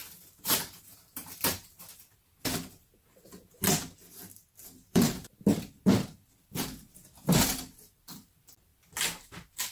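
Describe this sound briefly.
Wooden door trim and thin wall paneling being pried and pulled off by hand: about a dozen sharp cracks, knocks and thuds at irregular intervals.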